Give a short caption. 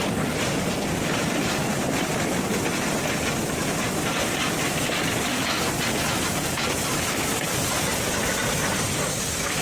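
1945 Franco-Belge 040 KDL narrow-gauge steam locomotive (an 0-8-0) working a train of wagons as it draws near.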